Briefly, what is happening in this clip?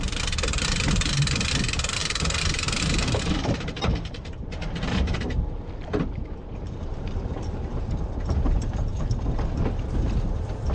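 An aluminium dinghy being retrieved onto its trailer and towed up a boat ramp: a vehicle engine runs under scattered knocks and rattles of the hull and gear.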